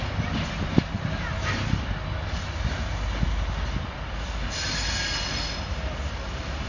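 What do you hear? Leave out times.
2M62U two-section diesel locomotive running away on curved track, its two-stroke diesel engines giving a steady low rumble that grows fainter.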